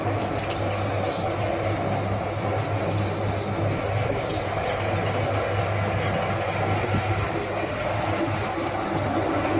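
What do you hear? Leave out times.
Sugarcane juice press running, its motor humming steadily while the grooved steel rollers crush a cane stalk.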